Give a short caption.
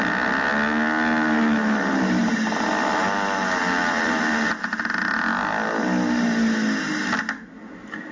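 EMG loudspeaker sound of a myotonic discharge.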